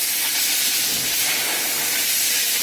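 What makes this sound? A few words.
door panel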